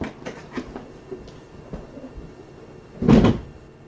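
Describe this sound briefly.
Handling noises as items are moved and set aside: several light knocks and rustles.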